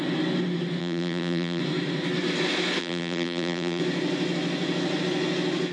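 Recorded tank-engine sound from the model's Benedini sound unit, played through its onboard speakers and running steadily under throttle, with a slight swell about halfway through.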